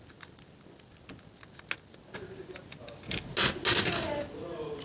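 Small screwdriver faintly ticking as it turns a tiny screw in the plastic battery cap of a cheap red dot sight, then a short cluster of plastic clacks and rattles about three and a half seconds in as the cap comes off.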